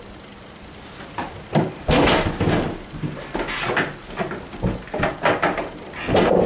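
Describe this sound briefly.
Wooden interior door being handled.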